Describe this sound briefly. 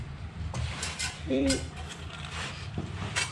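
Hand ratchet wrench clicking in quick runs, stroke after stroke, as it turns nuts on a threaded rod to press a rubber subframe bushing into its seat.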